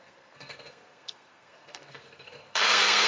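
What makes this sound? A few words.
blender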